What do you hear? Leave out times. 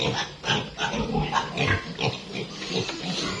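Piglets squealing and grunting as they are caught and held by hand for a dewormer injection.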